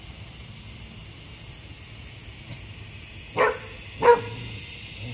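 A dog barks twice in quick succession about three and a half seconds in, the second bark louder. A steady high chirring of crickets carries on underneath.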